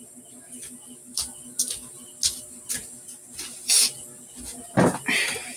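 Someone moving about close to a desk microphone: scattered sharp clicks and knocks, a rustle, and a heavier thump about four and a half seconds in, as a person comes back and settles in front of the microphone.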